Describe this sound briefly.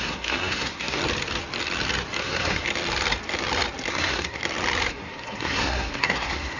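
Lathe chisel cutting a long spinning wooden blank.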